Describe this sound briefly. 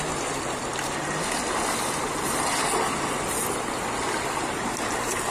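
Steady rush of a swollen, muddy river around wading legs.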